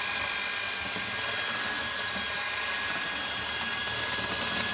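Electric hand mixer running steadily with a constant motor whine, its beaters working cold butter and icing sugar in a glass bowl into a vanilla buttercream. The butter is still cold, so the mixture is crumbly and slow to come together.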